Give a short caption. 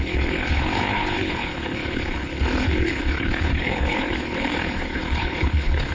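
Honda CRF150F's single-cylinder four-stroke engine running and revving up and down on a rough trail, heard through a helmet-mounted camera, with frequent low buffeting thumps on the microphone.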